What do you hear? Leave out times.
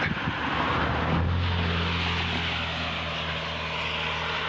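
A steady engine drone over a broad rushing of wind and road noise, as from a car driving along.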